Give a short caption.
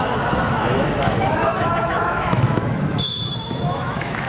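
A basketball bouncing on a hardwood court, with sharp thuds scattered through, under steady shouting and chatter from players and onlookers echoing in an indoor sports hall.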